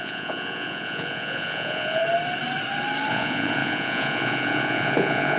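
E233-7000 series electric train's traction motors and inverter whining under the car floor, the pitch rising steadily as the train accelerates, over running noise from the wheels on the track. A single sharp clack comes about four and a half seconds in.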